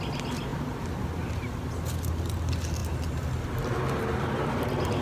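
Outdoor ambience: a steady low rumble with a few small bird chirps and some light clicks.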